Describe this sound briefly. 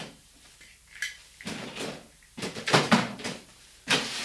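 Rummaging out of view: about half a dozen short knocks, scrapes and rattles of things being moved about and handled.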